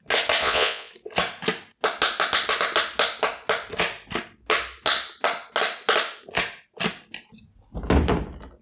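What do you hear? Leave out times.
Fingers pressing the silicone bubble buttons of handheld speed-push pop-it game consoles: a quick, uneven run of taps and soft thunks with short pauses.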